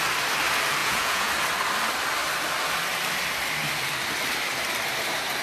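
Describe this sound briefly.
O scale model train running on its track: a steady rolling rush of wheels on rail with a faint, wavering motor hum underneath.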